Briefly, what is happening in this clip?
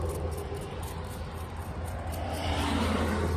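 Passing road traffic.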